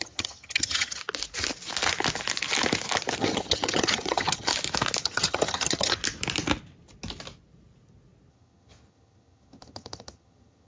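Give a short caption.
Wrapper of a Gofrik chocolate wafer bar being torn and peeled open by hand.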